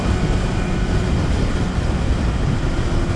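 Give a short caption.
BMW S1000RR inline-four engine running at a steady cruise, under heavy wind noise on the microphone.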